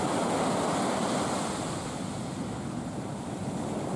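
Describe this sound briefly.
Ocean surf breaking and foam washing up a sandy beach.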